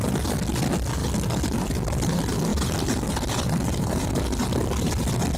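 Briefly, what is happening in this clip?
Massed Holy Week drums of Bajo Aragón: a large crowd of snare drums (tambores) and bass drums (bombos) beating together in one continuous, loud, unbroken roll with a heavy low rumble from the bass drums.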